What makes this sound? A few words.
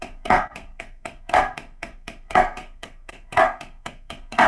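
practice pad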